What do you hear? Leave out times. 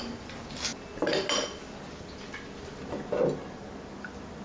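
Kitchen handling sounds.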